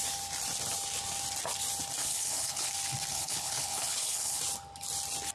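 A cloth rubbed briskly by hand over a bare concrete floor, a scratchy swishing with small knocks, wiping away grit before a self-adhesive floor tile is laid. It stops about four and a half seconds in.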